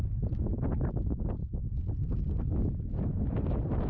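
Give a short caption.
Wind buffeting the camera microphone in uneven gusts: a loud, continuous low rumble.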